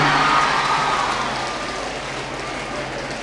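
Audience applause that starts loud as the speaker breaks off and dies away gradually.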